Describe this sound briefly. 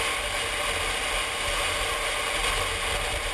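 Yamaha Ténéré motorcycle engine running steadily at cruising speed, mixed with wind rushing over a helmet-mounted camera.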